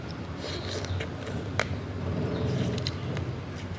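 Eating a blue crab salad by hand: a single sharp crack of crab shell a little under two seconds in, with soft mouth and picking sounds, over a low steady background rumble.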